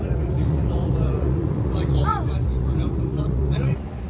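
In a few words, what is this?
car engine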